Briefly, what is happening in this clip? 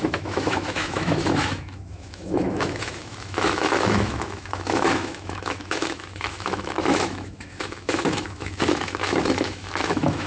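Lumps of dried sand-and-cement mix crumbled by hand, with grit crunching between the fingers and powder falling onto a sheet and into a tub in irregular bursts.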